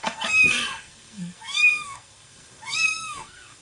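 Young kitten mewing while it is washed in a sink: three high, thin calls about a second apart, each rising and then falling in pitch, with a shorter one after the last. A little splashing and handling noise comes at the start.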